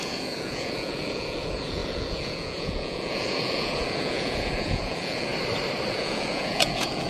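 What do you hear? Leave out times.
Small backpacking canister stove lit.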